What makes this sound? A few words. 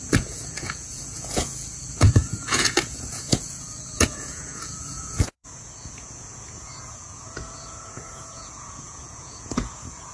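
knocking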